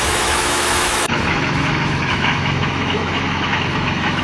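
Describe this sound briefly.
Rotax 912 iS four-cylinder flat-four engine of a Viper SD4 light aircraft running steadily on the ground at a constant pitch, propeller turning.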